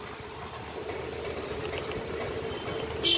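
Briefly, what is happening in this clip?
A motor vehicle running under way.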